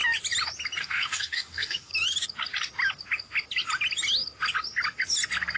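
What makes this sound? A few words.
songbird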